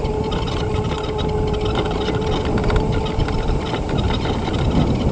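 Razor MX650 electric dirt bike's electric motor whining at one steady pitch while riding over grass, under a low rumble of wind and tyre noise. The whine fades about four seconds in.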